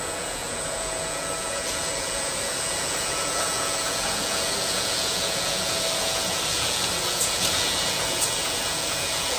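Haton bread line running: the electric gear motors, conveyor belts and Combi UL moulder rollers make a steady mechanical whir.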